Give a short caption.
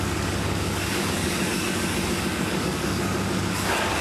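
Chevrolet 350 small-block V8 with throttle-body injection running steadily after an engine swap.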